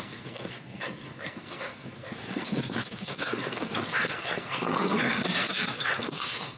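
Two small dogs play-fighting on a carpet: scuffling and play growls, irregular and getting louder and busier in the second half.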